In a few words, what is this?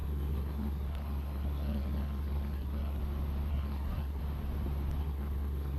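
aircraft engine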